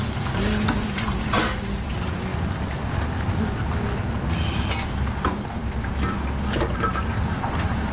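Deep-fryer oil bubbling and sizzling around baskets of chicken wings over a steady low machine hum, with a few scattered metal clinks as a fryer basket is lifted out and the wings are tipped into a steel bowl.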